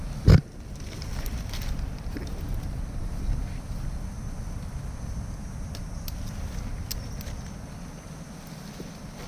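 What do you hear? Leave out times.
Clothing, limbs and branches brushing and scraping against a body-worn camera while climbing through a tree, over a low rumble of handling and wind noise on the microphone. Irregular knocks and scrapes come throughout.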